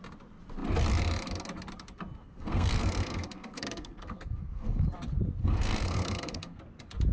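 Motorcycle that fails to start, cranked three times in short bursts of rapid mechanical clicking and whirring.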